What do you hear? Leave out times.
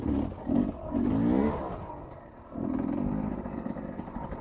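Sherco 250 enduro dirt bike engine revving in short, uneven bursts on and off the throttle, with scattered knocks from the bike over rough trail.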